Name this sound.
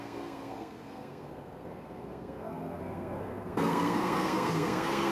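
race car engine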